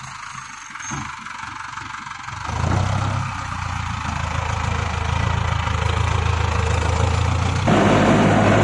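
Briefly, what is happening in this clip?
Tractor's diesel engine running steadily while it works the field.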